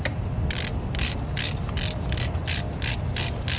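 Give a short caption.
Ratchet wrench tightening a bolt on a dirt bike.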